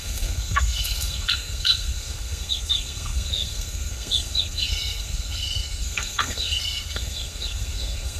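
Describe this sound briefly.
Young Cornish cross chickens cheeping, short high calls coming a few at a time through the whole stretch, with a few sharp taps, over a steady low rumble.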